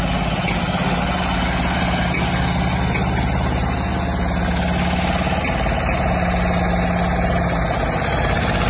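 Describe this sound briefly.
Heavy truck tractor's diesel engine running at low revs as it slowly hauls a tram on a low-loader trailer, a steady low rumble that grows gradually louder, with a few faint clicks.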